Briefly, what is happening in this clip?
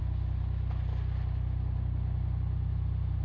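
Narrowboat's diesel engine running steadily under way, a low even thrum.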